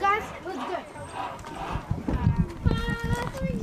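Children's voices calling out on a playground, with a run of irregular thumps and knocks in the last two seconds from climbing over the play structure and handling the camera.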